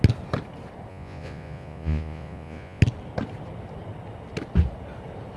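A series of separate thuds and slaps from goalkeepers jumping onto and off a low plyometric box on artificial turf and handling a football, about nine impacts in all, a few of them loud and deep.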